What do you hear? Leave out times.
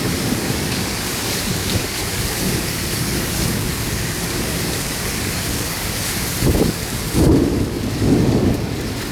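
Heavy rain pouring down in a severe windstorm: a steady hiss.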